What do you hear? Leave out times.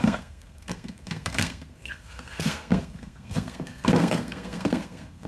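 Hollow plastic Easter eggs clicking and clattering against each other and a plastic basket as they are taken out by hand and set down on a table: scattered light knocks.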